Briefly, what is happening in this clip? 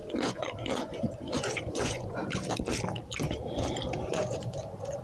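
Close-miked chewing of mouthfuls of rice, with many sharp, irregular mouth clicks and crunches.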